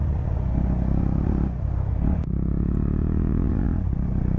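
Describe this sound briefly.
Modified KTM Duke 390's single-cylinder engine under way, its pitch climbing and dropping several times as the throttle is opened and closed.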